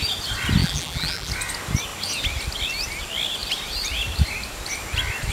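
Birds chirping: many short, quick rising notes, overlapping and irregular, with low thumps underneath.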